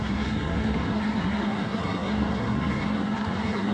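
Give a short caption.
A train's locomotive horn sounds the grade-crossing pattern, two long blasts, one short and one long, several notes at once, over the loud steady rumble of the passing train.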